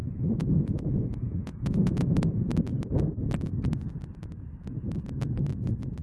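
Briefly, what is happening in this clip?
A large flock of golden plovers taking flight. A dense, low rush of wings and wind is broken by many sharp clicks and flaps, and it starts abruptly.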